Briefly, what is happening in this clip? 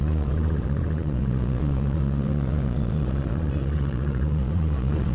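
Royal Enfield single-cylinder motorcycle engine running at low speed in slow traffic, a steady low rumble.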